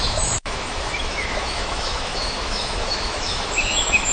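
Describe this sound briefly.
Small birds chirping and twittering in many short, high calls, some sliding downward, over a steady faint hiss.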